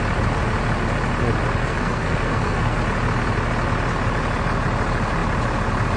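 Diesel engine of a large intercity bus running steadily at low revs, a constant low rumble as the bus pulls slowly away.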